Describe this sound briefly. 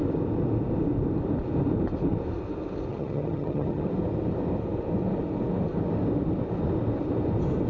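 Airliner cabin noise: the jet engines and rushing air make a steady, deep noise.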